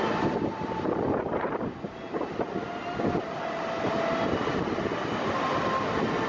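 Steady roar of a large mountain waterfall, with faint drawn-out tones now and then over it.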